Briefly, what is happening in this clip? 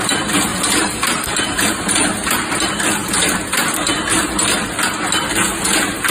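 Automatic steel chain-link making machine running.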